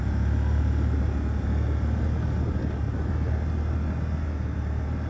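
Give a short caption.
A vehicle engine running steadily: a loud, even, low drone.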